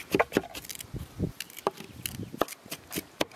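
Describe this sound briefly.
Large kitchen knife chopping onion on a wooden cutting board: many quick, uneven knocks of the blade striking the wood.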